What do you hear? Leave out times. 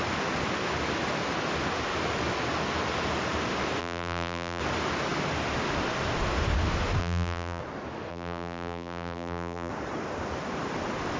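Steady rush of the Abisko River's flowing water.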